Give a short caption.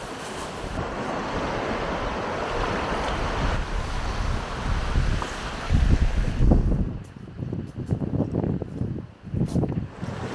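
Wind buffeting the microphone over the wash of surf on a beach.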